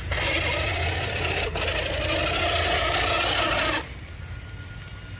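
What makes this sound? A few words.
RC truck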